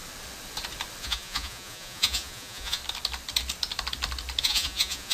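Typing on a computer keyboard: a run of irregular keystrokes that starts about half a second in and runs on in quick, uneven clusters.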